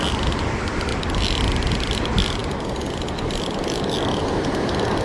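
Spinning reel cranked in while fighting a hooked fish: a rapid run of ticking from the reel, over the wash of surf.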